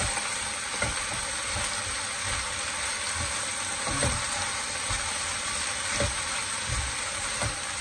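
Spinach sizzling as it is stir-fried in a stone-coated frying pan, with a spatula scraping and knocking against the pan every second or two as the leaves are tossed.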